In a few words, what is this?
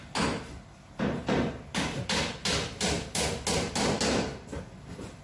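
knocking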